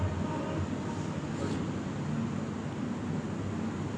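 Steady rumbling background noise with a hiss above it, even throughout, in a pause between a man's spoken sentences.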